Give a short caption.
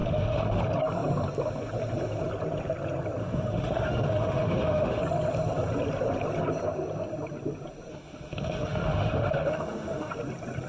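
Scuba diver's regulator breathing underwater, heard through the camera's housing.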